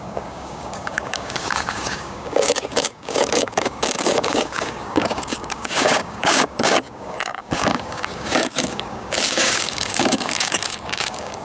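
Hands opening a geocache container and handling its contents: irregular clicks, scrapes and rustles of plastic and paper, with a denser stretch of rustling near the end.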